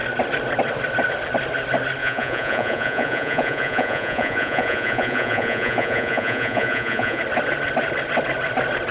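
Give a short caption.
Ceiling fan running.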